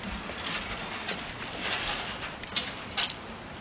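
Level-crossing barrier booms of a remotely operated request barrier rising, their drive mechanisms giving off scattered mechanical clicks and rattles. A sharper, louder click comes about three seconds in.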